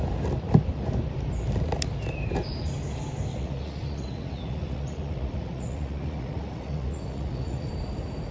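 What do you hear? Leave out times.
Outdoor ambience: faint, scattered bird chirps over a steady low background rumble.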